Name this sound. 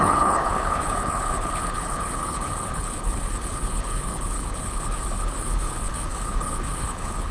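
insect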